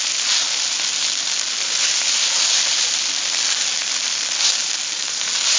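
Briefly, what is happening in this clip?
Fried rice sizzling in an oiled stainless steel pan as it is stir-fried with a spatula: a steady high hiss with small scraping ticks.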